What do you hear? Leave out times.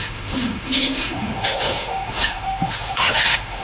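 Wooden spatula scraping and stirring gram flour and ghee around an iron kadhai in repeated rubbing strokes.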